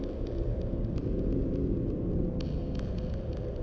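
A low, steady droning hum, with a few faint light ticks over it.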